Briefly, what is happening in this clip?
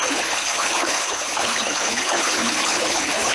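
Shallow rocky jungle stream running steadily, with the splashing steps of people wading through it and a few sharper splashes.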